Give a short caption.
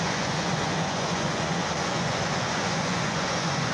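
Freight train of Eas open wagons hauled by a ZSSK Cargo class 131 twin-unit electric locomotive rolling past close by, with steady, loud wheel-on-rail noise.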